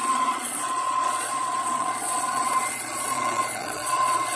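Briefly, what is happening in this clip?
400 W brushless CNC router spindle with an end mill cutting aluminium sheet.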